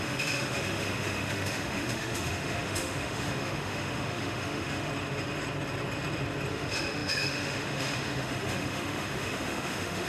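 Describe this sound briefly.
Bottling-line mesh conveyor running steadily, its motor humming with a steady high whine over it, while the glass jars riding it clink sharply now and then.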